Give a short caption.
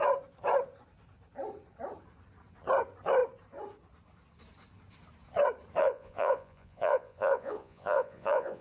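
A dog barking over and over in quick runs of several barks, broken by short pauses.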